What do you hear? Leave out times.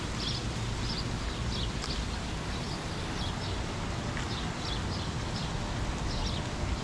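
Birds chirping over and over in short calls, over a steady low background rumble.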